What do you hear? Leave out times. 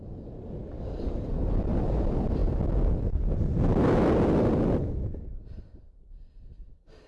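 Wind rushing over a body-worn action camera's microphone as a rope jumper swings on the rope.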